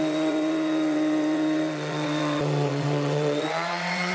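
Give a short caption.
Einhell TE-OS 2520 E electric orbital sheet sander running on speed setting 3 with 60-grit paper, sanding a painted wooden panel; really loud, a steady motor hum with a buzzing edge.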